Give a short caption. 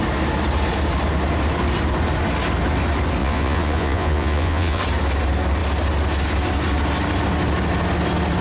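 Four BNSF diesel locomotives leading an intermodal freight train approach and pass close by. Their engines give a deep, steady drone that grows louder as they near, over the noise of wheels on the rails.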